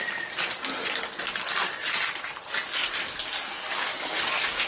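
Baking paper crinkling and rustling in irregular bursts as gloved hands roll it tightly around a bacon-wrapped meat roll.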